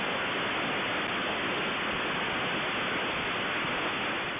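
Loud, steady hiss of a fan-shaped 'peacock' fountain firework spraying sparks, heard through a home security camera's microphone, with faint rapid crackles over it.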